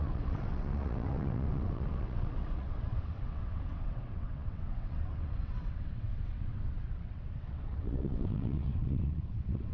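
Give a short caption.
Wind buffeting the camera microphone.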